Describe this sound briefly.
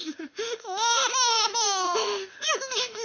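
A baby laughing hard: several runs of rapid, high-pitched laughs, each falling in pitch, with short breaths between them.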